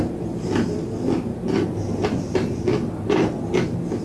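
A mouthful of dry, hard fried chickpeas being chewed, with irregular crunches a few times a second, the loudest a little over three seconds in.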